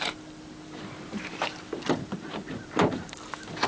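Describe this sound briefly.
Hunting gear being handled and unloaded at a pickup truck: scattered clicks, knocks and rustling.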